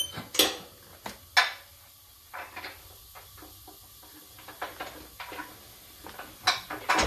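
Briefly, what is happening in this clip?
Metal parts and tools clanking and knocking against a riding mower's deck as it is worked on by hand.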